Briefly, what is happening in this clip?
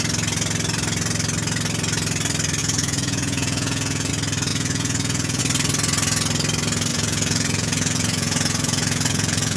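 Small fishing boat's engine running steadily under way.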